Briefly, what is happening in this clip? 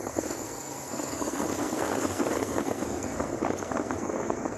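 Wind rushing over the microphone of a moving Suzuki GN125 motorcycle, a steady hiss with the bike's single-cylinder four-stroke engine running faintly underneath.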